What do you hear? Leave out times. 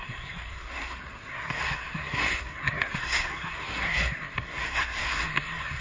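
Skis sliding and scraping over packed, rutted piste snow, with a low rumble of wind on the microphone.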